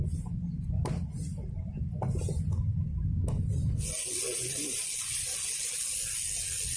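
Water splashing and running at the water's edge, over a low rumble of wind on the microphone, with one sharp click about a second in. About four seconds in the rumble stops and a steady hiss carries on.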